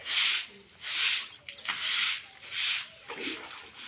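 Stiff stick broom sweeping a wet concrete floor: five swishing strokes, about one every 0.8 seconds, the last one weaker.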